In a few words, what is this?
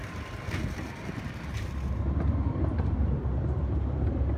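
train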